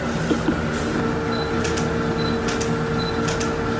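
A steady machine hum, with a sharp click and a brief falling squeak right at the start, then two light knocks about half a second later.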